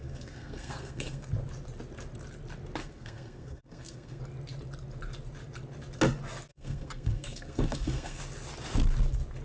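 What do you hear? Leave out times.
Close-miked eating: wet chewing and mouth sounds, with a steel fork clicking and scraping on ceramic plates and fingers mixing fried rice. A steady low hum runs underneath.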